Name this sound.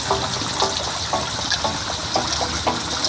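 flamingo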